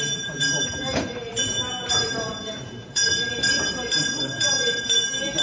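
Bells ringing in a quick, even peal, struck about twice a second with a bright ringing, pausing briefly about halfway through. A murmur of voices lies beneath them.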